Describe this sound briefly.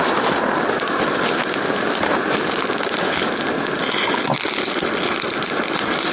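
Small pieces of food sizzling and frying in oil in a titanium frying pan on a gas canister stove, with the clicks and scrapes of a utensil stirring them now and then.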